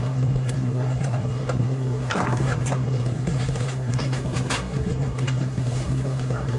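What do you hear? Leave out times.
Steady drone of a vehicle's engine and road noise heard from inside the cabin while driving.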